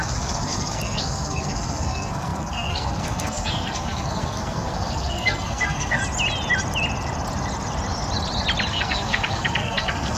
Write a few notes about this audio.
Morning, Birds, Campfire, Street Traffic